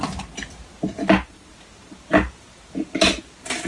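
A handful of separate clicks and knocks as craft supplies are handled on a cutting mat, with the plastic case of an ink pad being opened. The loudest knock is about a second in.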